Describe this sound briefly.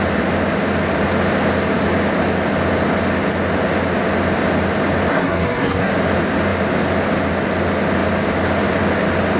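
Sightseeing boat's engine running steadily under way, a constant low hum over an even rushing noise.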